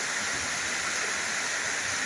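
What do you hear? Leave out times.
Steady tropical rain falling on corrugated metal roofs and foliage: an even, unbroken hiss.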